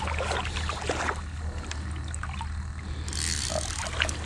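Shallow water sloshing and splashing around a wader's legs, over a steady low rumble of wind on the microphone, with scattered small clicks and knocks.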